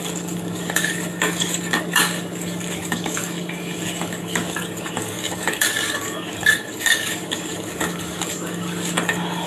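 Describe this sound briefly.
Hand kneading ground green pea paste with salt in a stainless steel bowl.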